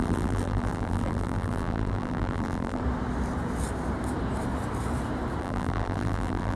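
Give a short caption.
Backyard hens clucking softly while foraging.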